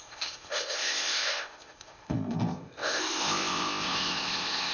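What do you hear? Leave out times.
Cordless drill with a twist bit boring a screw hole through the two clamped 18 mm side panels of kitchen base units. The motor spins up briefly with a rising whine.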